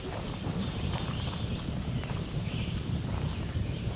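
Freshly lit campfire of split firewood crackling, with a few sharp pops, over quiet outdoor ambience with faint bird calls and a low rumble.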